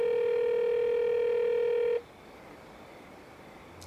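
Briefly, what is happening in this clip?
Telephone ringing tone.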